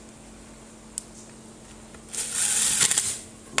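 Electric drill run in one short burst of about a second, driving a screw into an angle grinder's gear housing. A small click comes about a second in and sharp handling clicks near the end.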